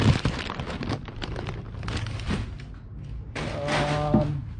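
Crumpled packing paper rustling and crackling as it is handled and pulled out of a cardboard box. A brief pitched sound stands out about four seconds in.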